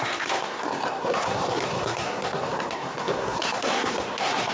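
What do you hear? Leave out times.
Skateboard wheels rolling over concrete, broken by repeated sharp clacks of boards being popped and landed.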